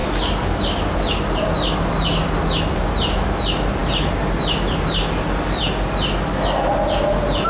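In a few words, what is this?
rooster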